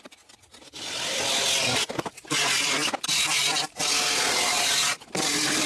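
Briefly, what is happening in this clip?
Pneumatic straight die grinder cutting the sheet-steel floor edge of a truck cab.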